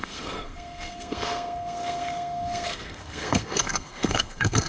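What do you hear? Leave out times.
Gloved hands digging out soil and loose stones beneath a rock, with many small sharp clicks and knocks as stones strike one another.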